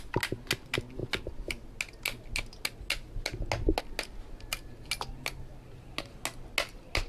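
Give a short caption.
A large cooked crab being broken apart with a knife and fingers over a steel bowl.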